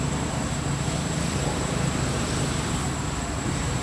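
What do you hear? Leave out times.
Steady outdoor background noise: a low rumble with a constant thin, high-pitched whine over it.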